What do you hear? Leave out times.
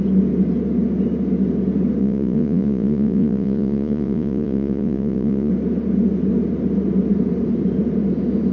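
Steady low rumbling background noise that stays even throughout, with no bird calls standing out.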